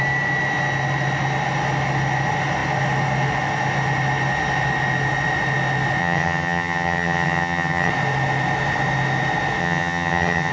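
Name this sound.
jet engine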